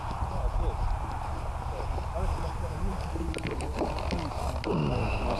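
Footsteps on grass with wind rumbling on the microphone, a few sharp clicks in the second half, and quiet voices talking.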